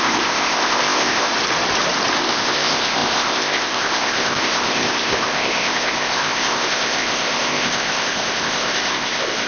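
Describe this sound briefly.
Steady rush of river water flowing close to the microphone.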